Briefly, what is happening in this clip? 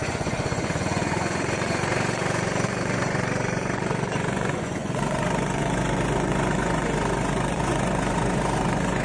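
Quad bike engine running steadily as it tows a train of open carriages along a road, with a fast, even pulse.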